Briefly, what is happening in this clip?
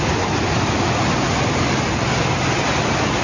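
Fast mountain river rushing through whitewater rapids: a loud, steady rush of water.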